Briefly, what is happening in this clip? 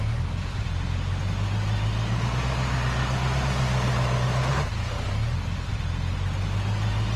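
Off-road buggy engine running under load as it drives through muddy water, its pitch wavering.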